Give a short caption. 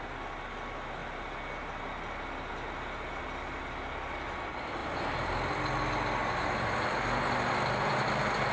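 JR Hokkaido diesel train running.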